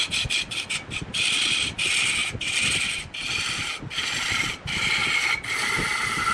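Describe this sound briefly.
Wood lathe turning a workpiece while a cutting tool works the spinning wood, making a high squealing whine that slowly shifts in pitch and keeps breaking off briefly.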